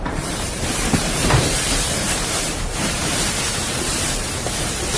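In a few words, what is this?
hay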